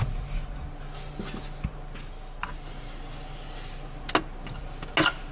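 Mostly quiet, then three sharp clicks and knocks in the last second and a half from a plastic dashboard faceplate being handled, the middle one loudest, over a faint low hum.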